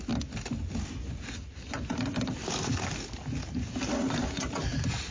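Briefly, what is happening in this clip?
Fingers gripping, rubbing and scraping on the plastic cap of a heat pump's water filter housing as it is worked loose, in irregular rubs with a few sharper clicks.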